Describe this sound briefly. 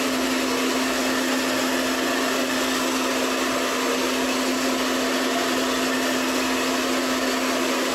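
Handheld hair dryer blowing steadily, a constant rush of air over a low steady hum, drying the adhesive bond under a hair system.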